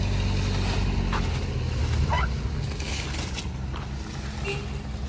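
Steady low engine hum that fades over the first two seconds or so, leaving a quieter background with a few brief faint sounds.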